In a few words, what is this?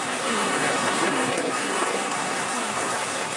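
bus horn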